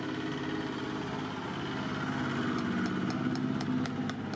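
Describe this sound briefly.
Hand hammer tapping on a forged knife at an anvil: a few single metallic knocks early on.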